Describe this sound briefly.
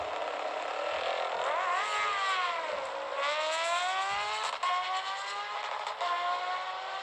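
A drag car and a sportbike on the line.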